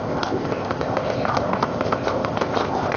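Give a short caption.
Outdoor crowd background of distant voices and chatter, with many short, irregular clicks scattered through it.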